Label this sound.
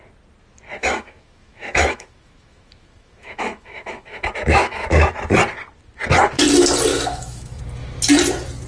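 dog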